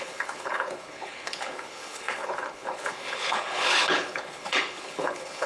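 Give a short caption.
Silicone spatula stirring cubes of butternut squash in a glass baking dish: soft scrapes and frequent light clicks against the glass.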